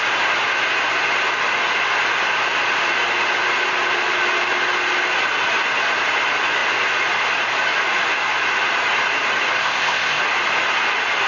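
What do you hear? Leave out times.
1.5-horsepower, 3450 rpm enclosed electric motor spinning a freshly ground, balanced V-belt pulley, running steadily with a low electrical hum.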